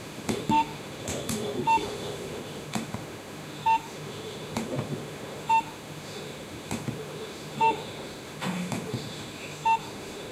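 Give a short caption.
Nokia 2760 keypad tones.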